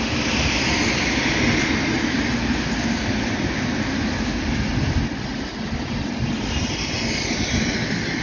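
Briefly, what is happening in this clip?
Midland Metro CAF Urbos tram pulling into a stop and standing there, with a steady low rumble and hum from the tram.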